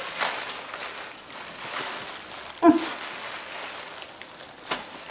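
A black plastic bag rustling and crinkling as hands work at its tied top, with two short vocal sounds, one about two and a half seconds in and one near the end.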